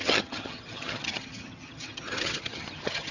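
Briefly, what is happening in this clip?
Spade digging into sandy meadow soil: crunching and rustling of earth and cut grass.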